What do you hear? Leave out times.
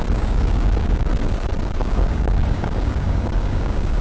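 Minibus driving at highway speed: a loud, steady low rumble of engine, road and wind noise.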